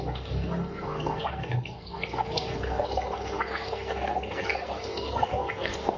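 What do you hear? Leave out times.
Aquarium water trickling and bubbling steadily, a dense fine crackle of splashing and popping, over a steady hum.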